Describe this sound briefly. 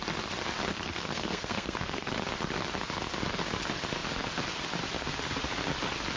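Heavy rain falling steadily, a dense patter of countless drop impacts without a break.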